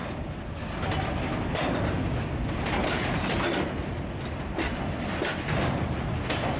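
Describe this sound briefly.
Train of steel gondola wagons rolling past, the wheels clacking and knocking over rail joints and points. A few short squeals come from the wheels.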